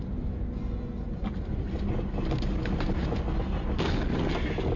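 Car on the move: a steady low rumble of road and engine noise, with a few sharp knocks and a louder noisy burst about four seconds in.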